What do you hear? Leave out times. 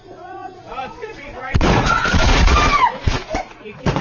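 Consumer fireworks going off close by.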